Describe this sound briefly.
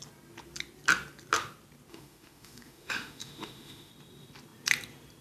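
Eagle-brand slate pencils being bitten and chewed.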